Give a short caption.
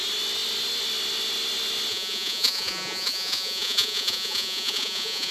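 Small quadcopter drone's electric motors and propellers whining steadily, heard close up through its onboard camera's microphone.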